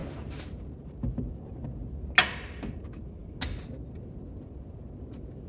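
Scattered light clicks and knocks of things being handled, with one sharper knock about two seconds in and another a second or so later.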